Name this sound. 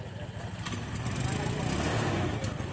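engine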